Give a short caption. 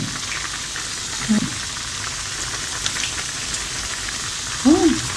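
Steady sizzle of sliced onion frying in a pan, with a few soft knocks and scrapes of a silicone spatula against a pot of buckwheat.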